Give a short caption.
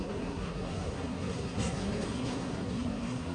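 Street traffic on a city road, with cars and motorbikes passing.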